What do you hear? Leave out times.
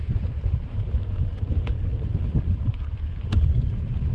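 Wind buffeting the microphone of a camera mounted on a moving mountain bike. Underneath are the bike's knobby tyres rolling over a dirt trail and scattered clicks and knocks as it goes over bumps.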